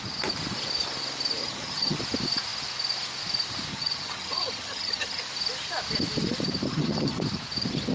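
Insects chirping in a steady, high, pulsing rhythm of about two to three pulses a second. From about halfway through, uneven rushing noise builds, loudest in the last second.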